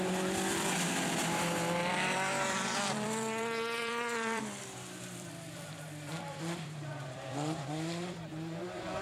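Autocross racing cars' engines at high revs on a dirt track: one engine note climbs steadily in pitch, then drops away suddenly about four and a half seconds in, leaving a quieter, wavering engine note.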